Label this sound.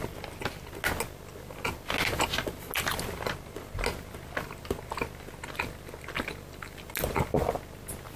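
plastic packaging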